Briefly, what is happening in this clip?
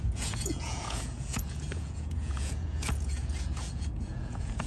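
A farrier's push knife (hoof shovel) paring horn from a donkey's hoof sole on a wooden block.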